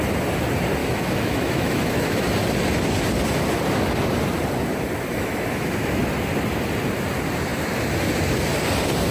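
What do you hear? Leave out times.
Mediterranean Sea surf breaking and washing onto a beach.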